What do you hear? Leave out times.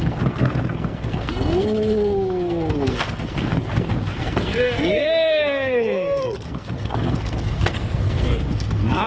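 A boat's engine runs steadily under a handful of short, excited shouts from the people on board as a fish is reeled in and netted.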